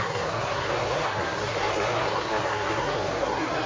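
MQ-8B Fire Scout unmanned helicopter's main rotor and turboshaft engine running steadily as it lifts off into a low hover.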